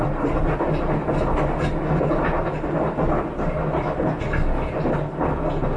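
Plastic popsicle-mould lids with sticks being pushed into their slots: irregular light clicks and scrapes of plastic on plastic, over a low steady hum.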